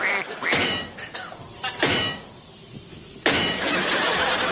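A short honking laugh at the start, then knocks about one and two seconds in. A sudden loud scraping and rumbling starts about three and a half seconds in as a refrigerator is shoved and rocked across the floor.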